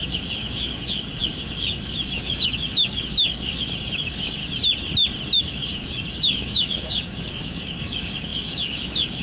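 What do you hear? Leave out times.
A large flock of young chicks peeping together.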